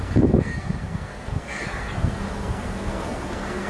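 A bird gives a few short arched calls over a low rumble of wind on the microphone, with a faint steady drone from an approaching WDM-3A diesel locomotive.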